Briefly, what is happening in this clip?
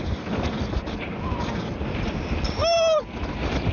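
Wind rushing over the microphone and the rumble of a steel roller coaster train running on its track.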